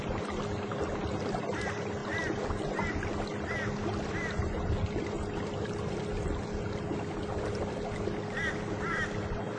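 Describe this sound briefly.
Electric canoe motor running with a steady hum over water noise.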